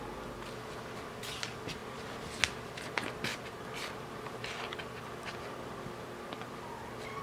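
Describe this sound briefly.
Scattered light clicks and rustles of board-game pawns, cubes and cards being pawed and knocked across the cardboard board by kittens.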